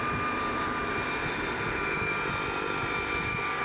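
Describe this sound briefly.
Electric-powered Hughes/Schweizer 300 scale RC helicopter in flight: a steady high whine from its electric motor and rotors.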